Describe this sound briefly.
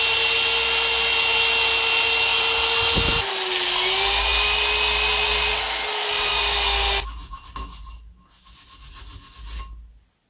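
Electric drill spinning a wire brush wheel over the gasket face of a lawnmower cylinder head, scrubbing off old gasket and deposits to restore the sealing surface.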